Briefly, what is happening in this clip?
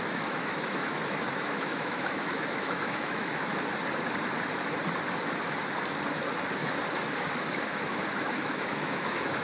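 Stream water rushing and tumbling over rocks, a steady noise.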